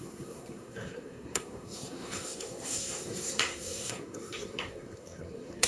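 A clear plastic ruler being handled, slid across paper and set down on a wooden desk: several sharp plastic clicks, with a brushing scrape in the middle. A steady low hum runs underneath.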